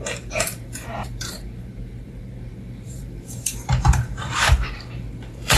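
Lenovo ThinkPad T440p laptop being reassembled by hand: scattered light plastic clicks and knocks, then a sharp, loud click near the end as the rear battery is pressed into place.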